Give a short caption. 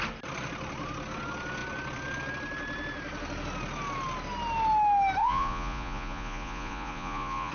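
A siren wailing in long, slow sweeps.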